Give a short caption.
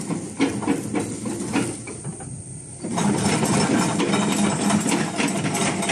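Diesel engine of a Hitachi ZX120 excavator running with a steady low hum.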